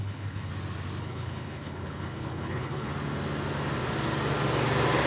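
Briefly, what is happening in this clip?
Heavy eight-wheeled self-propelled howitzer driving on a dirt track, its engine running with a steady low hum under the noise of big tyres on sand and gravel.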